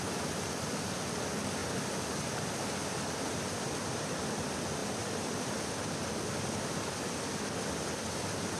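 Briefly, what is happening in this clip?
Waterfall whitewater rushing and splashing over rocks: a loud, steady rush of water that does not let up.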